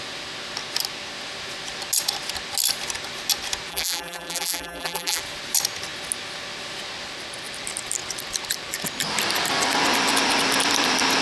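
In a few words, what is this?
thread tap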